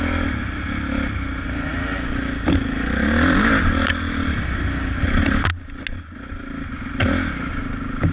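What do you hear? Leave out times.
Dirt bike engine heard from the rider's own helmet, revving up and dropping back again and again as it is ridden along a rough forest trail, with many sharp clattering knocks from the bike and ground.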